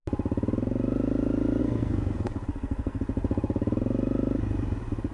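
Honda CRF250M supermoto's single-cylinder four-stroke engine running under way after a split second of silence. It pulls hard, eases off about one and a half seconds in, pulls again, and eases off once more near the end.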